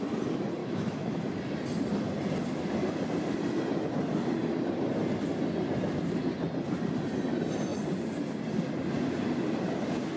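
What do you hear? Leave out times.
Freight train cars rolling steadily past at close range: a continuous rumble of steel wheels on rail, with a brief high squeal from the wheels now and then.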